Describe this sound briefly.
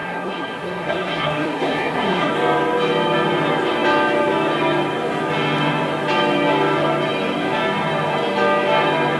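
Church bells of Mariazell Basilica pealing, several bells striking and ringing over one another in a continuous full peal.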